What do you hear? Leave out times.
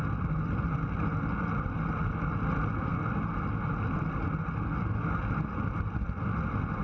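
Motorcycle engine running steadily at road speed, with rushing wind noise over the microphone.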